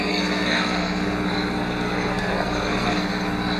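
Steady electrical hum with a constant hiss, typical of an old film or tape recording, with a faint murmur of voices beneath.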